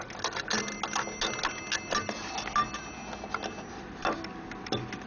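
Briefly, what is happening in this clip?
Hermle wall clock's pendulum movement ticking steadily.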